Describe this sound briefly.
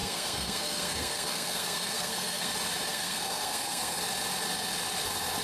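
Milling machine spindle running as an end mill cuts into a threaded metal ring clamped in the vise: a steady cutting noise.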